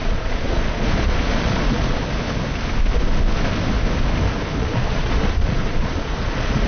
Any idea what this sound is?
Marseille - NagraVI + QTC50
Field-recording, Sea